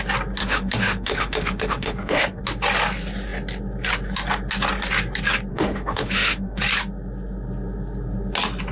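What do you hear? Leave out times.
Metal spatulas chopping and tapping on a steel ice-cream cold plate.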